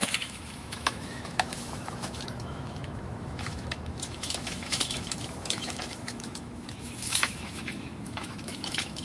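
Metal climbing hardware on an arborist's harness, carabiners and rope devices, clinking and clicking now and then as it is handled, with a louder cluster of clinks near the end.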